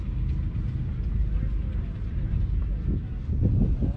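Massey Ferguson 135's three-cylinder diesel engine idling with a steady low rumble, with people's voices nearby near the end.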